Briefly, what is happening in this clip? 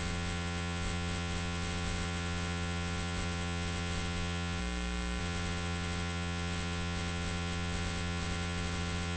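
Steady electrical mains hum, buzzy with many overtones, with a faint high-pitched whine above it.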